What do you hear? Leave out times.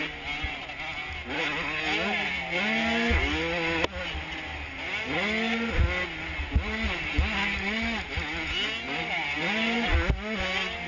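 Honda CR125 two-stroke motocross engine revving hard and falling off again and again as the rider works the throttle and gears.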